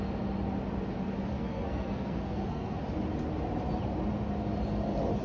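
Gusty wind rushing against the microphone, with a steady low mechanical hum underneath; a second, higher hum joins about two and a half seconds in.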